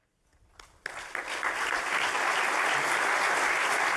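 Audience applauding: a few single claps about a second in, quickly filling out into steady clapping.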